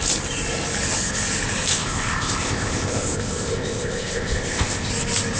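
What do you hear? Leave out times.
Scrubbing of wet, soapy tiles.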